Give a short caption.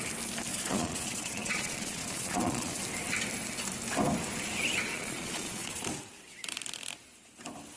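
Horizontal flow-wrap (pillow) packing machine running at about 40 packs a minute.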